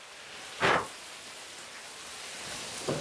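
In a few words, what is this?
frying food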